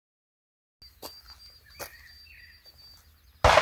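A single shotgun shot about three and a half seconds in, sudden and loud, with a long echoing decay. Before it, faint open-air ambience with a few small clicks.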